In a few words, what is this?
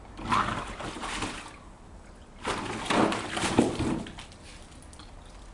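water splash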